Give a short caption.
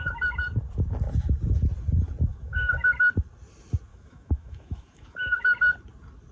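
Singing bird wall clock playing its recorded blue jay call.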